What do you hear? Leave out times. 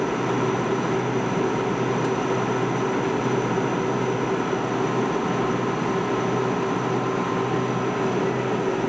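Austal 40 m high-speed catamaran ferry under way at speed: a loud, steady drone of its engines, with an even hum, over the rush of water and air from the wake.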